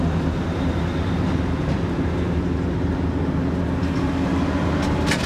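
Ex-JNR diesel railcar with its engine running steadily, a low drone with a few held tones. A few sharp clicks come near the end.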